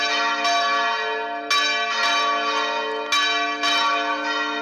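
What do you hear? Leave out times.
Two church bells ringing in a bell tower.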